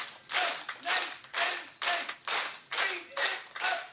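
Audience clapping together in a steady rhythm, about two claps a second, with voices calling out on the beats.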